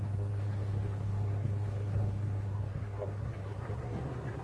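Narrowboat engine running with a steady low drone as the boat cruises, with a faint wash of water along the hull.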